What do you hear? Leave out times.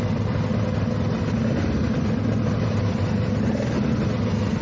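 Adventure motorcycle engines, a BMW R1250 GS Adventure among them, running at low speed on grass, loud and close from a camera mounted on one of the bikes.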